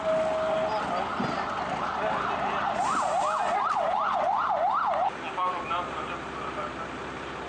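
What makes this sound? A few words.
fire engine siren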